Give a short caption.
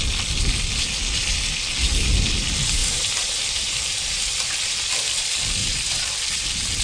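Lamb chops and diced potatoes sizzling in a frying pan, a steady hiss of frying, with light clicks of metal tongs moving the food against the pan.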